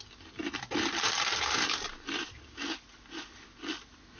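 Biting into a Walkers Wotsits Crunchy corn puff: a loud crunch about a second in, then crunchy chewing at about two chews a second, fading toward the end.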